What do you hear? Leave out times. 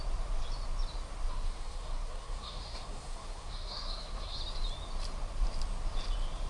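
Garden ambience: a steady low rumble, with short high bird chirps scattered through it and small scuffs of weeds being pulled from soil by a gloved hand.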